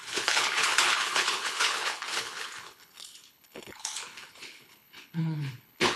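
Crisp freeze-dried strawberry slices being chewed: steady crunching for about three seconds, then a second, shorter spell of crunching after a pause.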